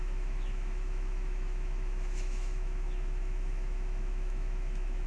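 Steady low rumble and fan-like hiss of a stationary car running, heard from inside the cabin, with a constant mid-pitched hum.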